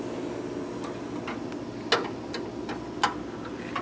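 Half a dozen scattered sharp clicks and taps of hands and tools working at the generator's radiator drain, the loudest about two seconds in, over a steady low background hum.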